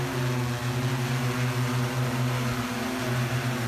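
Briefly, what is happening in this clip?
DJI M210 quadcopter's four motors and propellers humming steadily as it descends to land.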